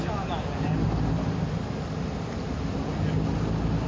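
Low, steady rumble of a motor vehicle's engine running, swelling about a second in, with faint voices at the start.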